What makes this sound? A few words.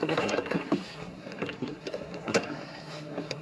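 anchor reel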